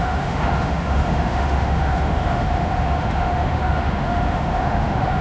Traffic sound, The train runs through
Zoom H2n MS+XY +Spatial audio